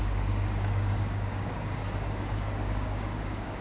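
Low engine rumble of a nearby road vehicle over outdoor traffic noise, the rumble fading about one and a half seconds in.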